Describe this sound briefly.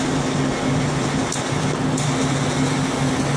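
TIG welding on a car frame.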